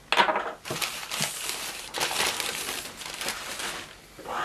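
Large sheet of packing paper being crumpled and pulled away, a continuous crackling rustle lasting about four seconds.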